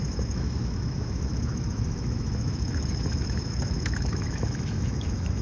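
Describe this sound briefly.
Juvenile mute swan dabbling its bill at the water surface, making small scattered splashes and clicks, over a steady outdoor rumble and a steady high-pitched buzz.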